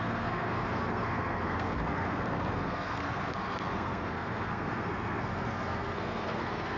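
Whale-watching boat's engine running with a steady low hum under wind and water noise, with a brief low thump about one and a half seconds in.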